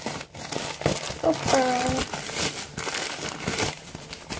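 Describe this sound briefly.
Bubble wrap and plastic packaging crinkling and crackling as hands unwrap a parcel, in irregular spurts with a few short pauses.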